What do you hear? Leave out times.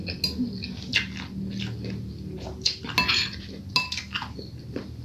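Close-miked eating of fried instant noodles.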